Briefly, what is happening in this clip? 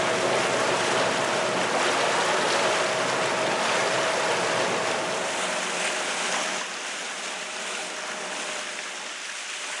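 Rushing, churning water of a moving boat's wake, heard from on board.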